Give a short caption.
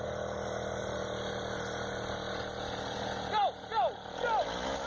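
Paramotor engine and propeller idling steadily.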